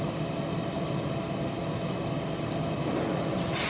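Steady low machine hum with a few faint steady tones in it, and a brief burst of hiss near the end.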